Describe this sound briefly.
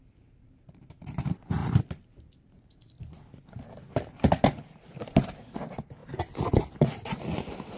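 Packing tape ripped off a cardboard shipping box.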